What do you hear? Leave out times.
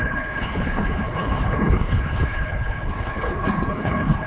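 Wind and road rumble from riding a bicycle, with a steady high-pitched whine running underneath throughout.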